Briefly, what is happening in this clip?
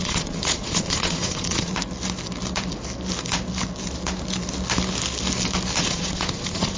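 Bubble wrap popped by hand.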